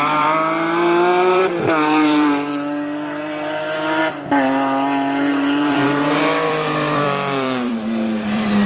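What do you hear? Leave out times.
BMW E30 and E36 race car engines revving hard, pitch climbing and dropping sharply again and again with gear changes and lifts off the throttle.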